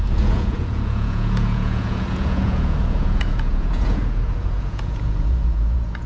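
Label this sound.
spoon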